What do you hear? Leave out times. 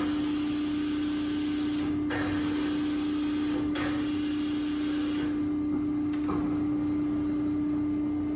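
Vacuum-forming (thermoforming) machine running with a steady hum.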